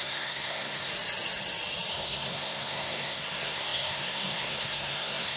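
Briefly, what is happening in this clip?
GWR Small Prairie 2-6-2 tank engine No. 5541 blowing off steam through its safety valves: a loud, steady hiss, the sign of the boiler at full working pressure.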